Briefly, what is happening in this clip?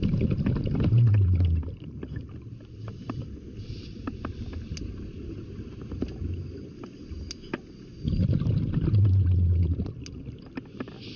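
Scuba diver breathing through a regulator underwater: exhaled bubbles rumble out in four loud bursts, with fainter hissing inhalations between them and scattered sharp clicks throughout.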